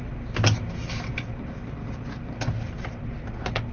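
Trading cards being handled: a few short, sharp clicks and snaps as cards are flipped and set down, over a low steady hum.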